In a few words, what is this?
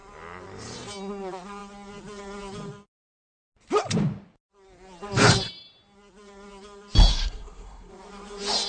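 insect buzz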